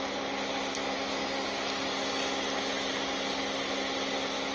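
Steady low hum with an even hiss over it, and one faint click about a second in.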